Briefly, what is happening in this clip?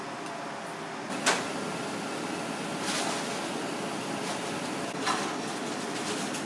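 Kitchen background noise: a steady rumble with occasional sharp clicks and clatters.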